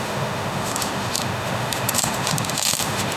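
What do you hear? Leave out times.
Chicken eggshell cracking and crinkling as fingers pick pieces off an unhatched egg: a few separate sharp cracks.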